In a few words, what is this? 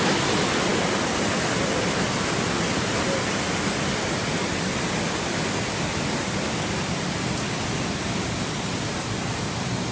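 stream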